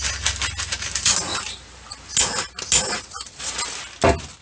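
A few sharp clicks and one duller knock near the end, spaced irregularly, from tools being handled on a work table.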